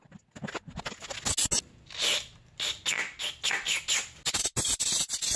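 A few sharp clicks, then a series of short squeaky scraping strokes and a quick run of rapid scratching near the end: hand scraping and cleaning out the drilled hole.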